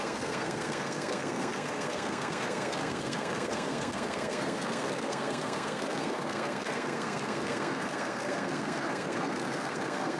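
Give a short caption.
Coffee-capsule feeding and packing machinery running: a steady, dense rattling and clicking of conveyors and packing mechanisms.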